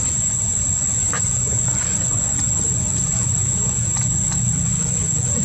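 Insects droning steadily at a single high pitch, over a low steady rumble, with a few faint scattered clicks.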